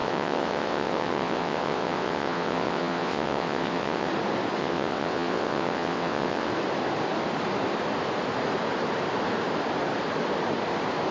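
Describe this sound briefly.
Water rushing steadily, an even unbroken hiss and splash like a small waterfall.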